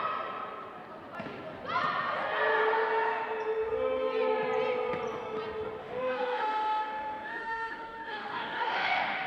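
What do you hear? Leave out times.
Volleyball rally: players' and spectators' voices calling and shouting throughout, with sharp ball contacts now and then.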